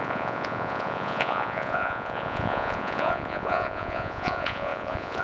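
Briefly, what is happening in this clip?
Roller hockey play: a sharp stick clack at the faceoff.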